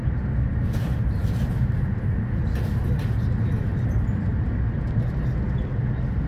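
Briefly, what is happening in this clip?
Steady running rumble of a Renfe Alvia train at speed, heard inside the passenger car.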